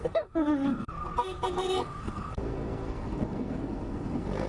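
Motor scooter riding along at speed, its engine running under a steady low rush of wind on the microphone. At the very start a short falling shout, then a horn honks in several short beeps over the next two seconds or so.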